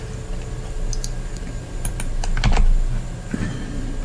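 A few scattered, irregular clicks on a computer keyboard, with a soft low bump about two and a half seconds in, over a faint steady hum.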